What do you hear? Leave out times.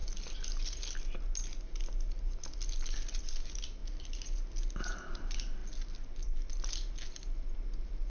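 A bunch of small metal Zipfel pendants clinking and jingling against each other as they are turned over by hand.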